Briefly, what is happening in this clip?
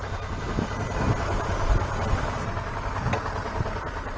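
Honda Deauville motorcycle's V-twin engine running steadily at low revs.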